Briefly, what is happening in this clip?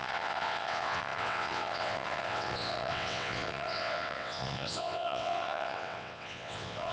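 Crowd chatter and calls echoing around a gymnasium during a basketball game, with a basketball bouncing on the hardwood floor at times.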